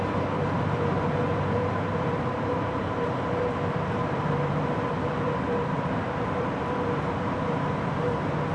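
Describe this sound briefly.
Tractor and large feed mixer wagon running as it unloads feed: a steady mechanical drone with a constant whine.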